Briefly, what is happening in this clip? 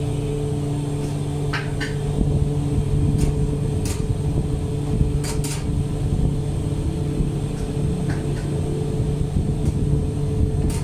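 Steady low machine hum from a running motor.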